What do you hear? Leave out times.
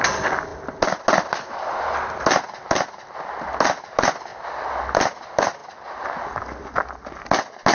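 Handgun shots fired rapidly through a practical-shooting course of fire: dozens of sharp reports, many in quick pairs, with short pauses between strings.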